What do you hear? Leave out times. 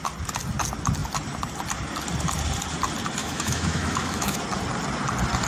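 Two horses walking on tarmac, their hooves clip-clopping in a quick, uneven run of sharp knocks.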